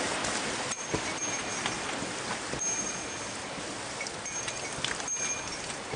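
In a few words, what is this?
stream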